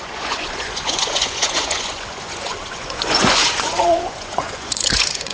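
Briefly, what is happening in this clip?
Shallow river running.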